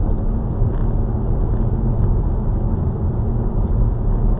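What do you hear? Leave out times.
Steady low tyre and engine rumble of a car driving at about 30 mph, heard from inside the cabin.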